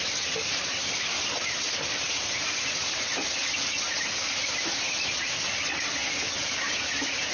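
Dense, steady chatter of a large flock of caged quail chirping and calling, with scattered light clicks.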